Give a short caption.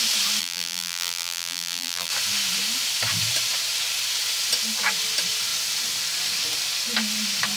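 Food sizzling in oil in a frying pan while a spatula scrapes and taps the pan.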